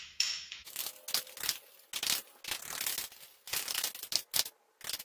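A spoon stirring mayonnaise and ketchup together into cocktail sauce in a small pot, making irregular scrapes and clinks against the pot's sides.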